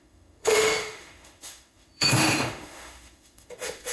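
Two sharp knocks about a second and a half apart, each ringing briefly, as a ringed piston is knocked down through a tapered ring compressor into a cylinder bore of a Ford 289 V8 block. A few light metal clicks follow near the end.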